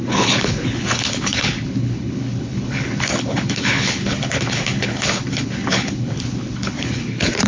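Clear plastic zip-top bag of loose-leaf tea being handled and worked open: quiet crinkling and rustling of the plastic, with a louder crackle near the end.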